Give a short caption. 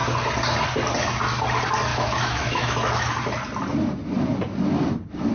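Hot-spring water pouring steadily from a spout into a full bathtub, splashing into the water's surface.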